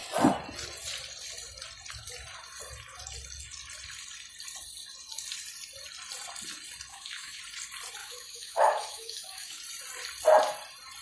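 Water from a garden hose with a brass spray nozzle, hissing steadily as it sprays onto concrete. A few short, loud, sharp sounds stand out: two about half a second in and two more near the end.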